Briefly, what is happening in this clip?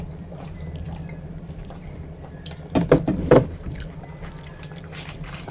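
Close-miked wet eating sounds: chewing and squishing of noodles and paneer manchurian in gravy.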